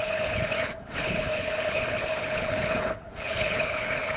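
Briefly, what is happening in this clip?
Wood lathe running with a steady hum while a hand-held turning chisel cuts into the spinning wood blank, a loud scraping hiss of shavings peeling off.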